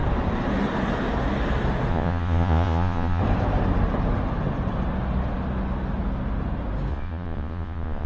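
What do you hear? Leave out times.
Street traffic: cars passing along a town street over steady road noise.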